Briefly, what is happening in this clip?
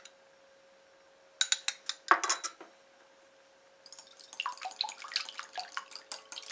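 Egg and salad oil being beaten in a glass mixing bowl: a utensil clicks rapidly against the glass in spells.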